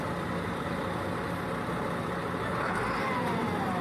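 A van's engine running under load as it tries to pull its wheel out of a trench, with a brief surge of noise about three seconds in and a whine that falls in pitch as it eases off.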